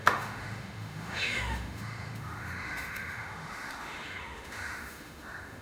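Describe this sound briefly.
Domestic black cat meowing several times, asking for food. It gives three cries.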